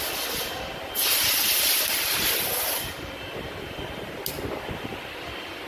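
Auto repair shop background noise, a steady rumbling din. A loud hiss comes in about a second in and lasts about two seconds, and a single sharp click comes near the end.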